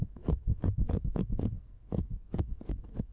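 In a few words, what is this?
makeup sponge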